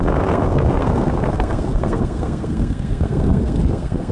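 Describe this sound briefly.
Wind buffeting the microphone of a handlebar-mounted camera on a road bike moving at speed, mixed with tyre and road rumble, with scattered sharp clicks and rattles from the bike.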